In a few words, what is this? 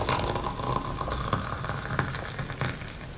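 pouring water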